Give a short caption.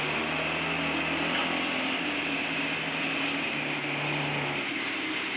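Huge multi-cylinder motorcycle engine running steadily, a continuous mechanical drone with a steady hum.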